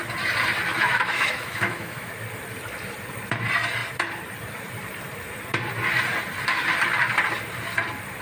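Long-handled metal ladle stirring thick dal in a large aluminium cooking pot: the lentils slosh and the ladle scrapes the pot in three spells, with sharp knocks of metal on metal between them.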